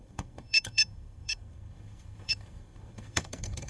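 Laptop keys and trackpad clicking: scattered single clicks, several with a short high ring to them, then a quick run of keystrokes near the end.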